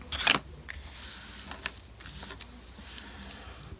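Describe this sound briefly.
Paper being handled by hand on a cutting mat: short rustles, slides and light taps as sheets are shifted and pressed flat.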